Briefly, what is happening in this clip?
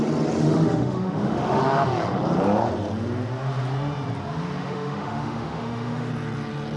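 Several dirt-track race car engines running and revving, their pitch rising and falling.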